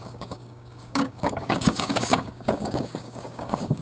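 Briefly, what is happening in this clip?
Clear plastic bags of model kit parts crinkling and rustling as they are handled, with paper rustling and irregular light clicks and taps.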